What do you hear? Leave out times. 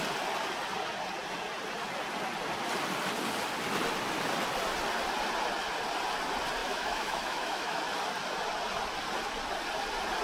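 Ocean surf washing over volcanic shoreline rocks: a continuous, steady rush of breaking water with gentle swells in loudness.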